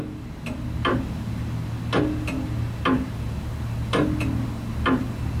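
Longcase clock ticking, with a sharp tick about once a second and fainter ticks in between, over a low steady hum.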